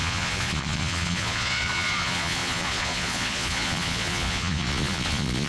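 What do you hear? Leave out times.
Background voices over a steady low hum and hiss.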